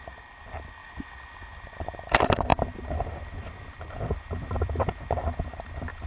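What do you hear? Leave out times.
Underwater.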